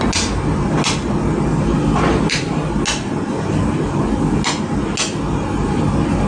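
Sharp clicks in three pairs as the bare ends of a homemade transformer power supply's red and black output wires are tapped together, over a steady low background noise.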